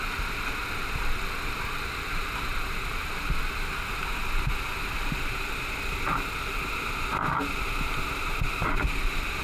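Waterfall and stream rushing steadily, with a few scattered knocks and thumps, such as footsteps on the rocky trail, in the second half.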